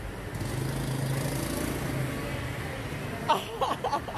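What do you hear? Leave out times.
Road traffic: cars and motorcycles driving past close by, engines running and tyres on the road.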